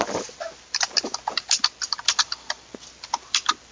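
Typing on a computer keyboard: a run of quick, irregular key clicks that starts about a second in.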